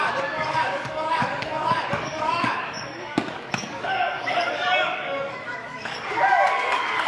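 A basketball being dribbled and bouncing on a hardwood gym floor, heard as scattered knocks. Indistinct voices from spectators and players run throughout.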